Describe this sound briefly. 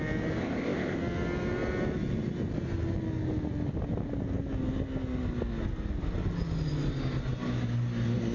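2004 Kawasaki ZX-10R's inline-four engine at full track pace, heard from on board: revs climb hard through the gears with short dips at each upshift, fall away into the corners.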